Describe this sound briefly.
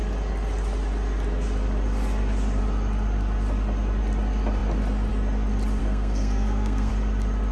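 A steady low hum under an even background noise, unchanging throughout.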